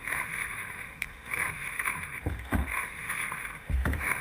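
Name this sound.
canoe paddling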